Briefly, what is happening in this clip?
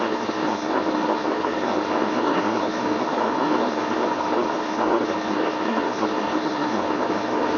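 Milling machine running an indexable carbide face mill across a 12L14 steel muzzle brake, milling off a flat face.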